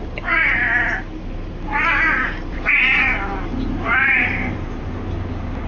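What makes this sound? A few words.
cat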